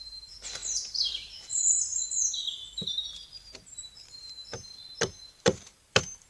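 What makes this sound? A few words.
hatchet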